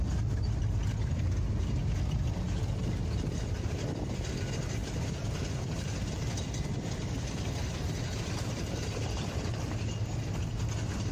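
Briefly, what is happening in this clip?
Car driving along a road, heard from inside the cabin as a loud, steady low rumble of engine and road noise.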